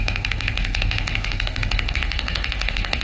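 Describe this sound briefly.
Fast, continuous typing on a Tester68 mechanical keyboard with linear switches lubed with Krytox 205g0, a dense run of key strikes.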